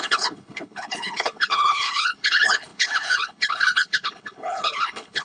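A pet animal's rapid, squeaky calls: warbling chirps and whines that rise and fall, going on almost without a break.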